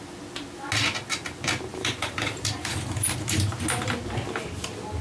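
A quick run of light clicks and taps as a small metal tool and fingertips work over the tablet's aluminium back casing, pressing the little rubber stoppers back over the screw holes. Sharpest clicks about a second in and again halfway through.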